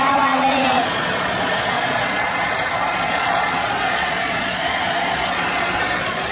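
Handheld hair dryer running steadily, an even rush of blown air. A voice is briefly heard over it in the first second.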